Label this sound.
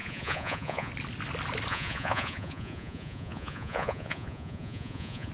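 water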